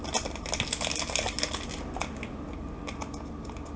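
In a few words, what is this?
foil wrapper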